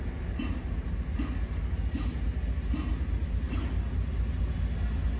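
Passenger train rolling slowly past the platform, its wheels clacking at an even beat about every three-quarters of a second over a steady low rumble.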